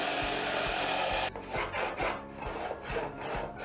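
Cordless jigsaw sawing through a pine drawer board, running steadily for about a second and a half, then cutting in uneven spurts.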